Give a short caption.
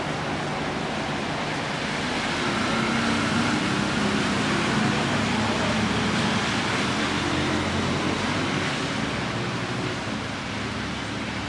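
Heavy rain falling steadily, a constant hiss.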